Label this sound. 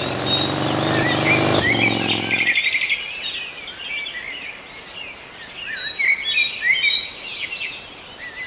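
motorcycle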